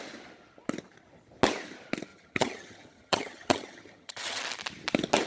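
Fireworks going off: a string of sharp bangs from bursting rockets and firecrackers, about a dozen over six seconds, at irregular intervals, with a short crackling stretch about four seconds in.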